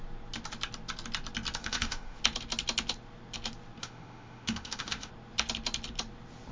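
Typing on a computer keyboard: several short runs of quick keystrokes with brief pauses between them.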